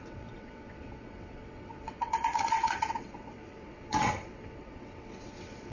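A metal mesh tea infuser clinking and rattling in quick light taps against an enamel pot for about a second, then one louder ringing clunk as it is set into the pot. A small knock near the end as a ceramic mug is set down on the glass cooktop.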